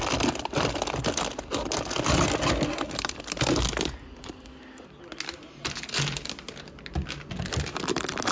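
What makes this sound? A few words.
foil packet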